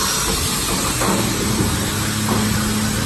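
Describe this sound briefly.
PZB-500-F5 grain weighing and vacuum packing machine running.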